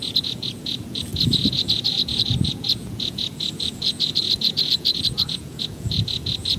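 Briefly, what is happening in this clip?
Insects trilling.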